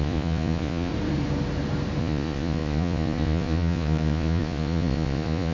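Steady low mechanical hum with a faint constant tone underneath.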